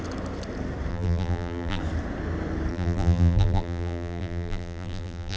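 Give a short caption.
Engine of a tuned VW Gol running at low speed as the car rolls up close, a deep, steady rumble that swells in loudness a few times.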